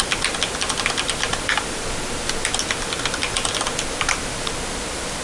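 Typing on a computer keyboard: a quick, irregular run of key clicks as a user name and password are entered, trailing off nearly four and a half seconds in.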